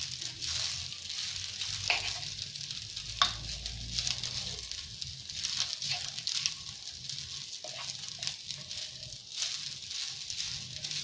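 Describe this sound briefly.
Fried rice sizzling in a nonstick frying pan.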